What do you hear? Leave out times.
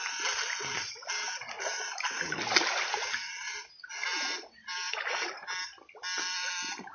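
Backpack electrofishing rig buzzing in short on-and-off bursts as its electrode poles are held in shallow creek water, with water splashing around the poles.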